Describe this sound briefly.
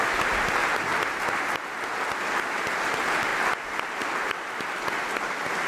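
Large standing audience applauding.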